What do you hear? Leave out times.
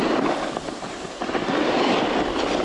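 Snowboard scraping and sliding over groomed snow during a run, mixed with wind rushing over the camera microphone.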